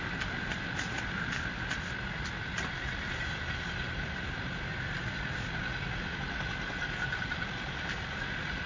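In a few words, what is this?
horn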